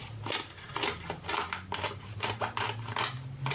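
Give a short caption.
Scissors snipping through the shell of a king crab leg.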